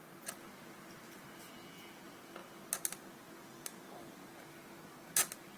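Felt-tip marker on paper as letters are drawn: a few short, sharp taps as the tip meets the paper, the loudest about five and a half seconds in, over a faint steady hum.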